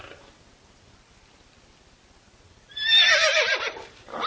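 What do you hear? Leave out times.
Three loud animal-like calls with a wavering pitch.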